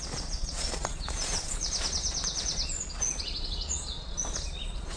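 A bird singing several quick phrases of high, rapidly repeated notes, one after another, with a few soft clicks over a steady low outdoor rumble.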